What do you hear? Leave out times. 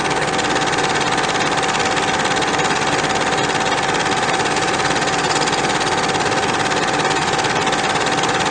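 A steady mechanical whir with a constant high hum, unchanging in level.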